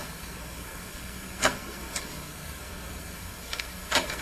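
A few faint short ticks and scrapes of a small carving gouge paring the last waste from a keyhole mortise in hardwood, spaced irregularly about a second or two apart.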